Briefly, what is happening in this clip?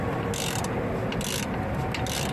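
Socket ratchet wrench clicking in about six short bursts as it is worked back and forth to loosen a car's oil drain plug during an oil change.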